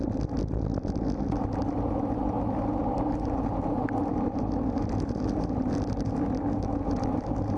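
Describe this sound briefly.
Steady wind rush and rumble on a bike-mounted action camera's microphone while riding at race speed on a road bike, mixed with road and tyre noise.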